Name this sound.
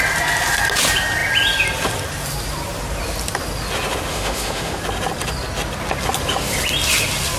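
animal calls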